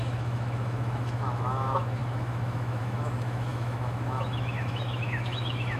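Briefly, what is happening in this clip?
Canada geese calling.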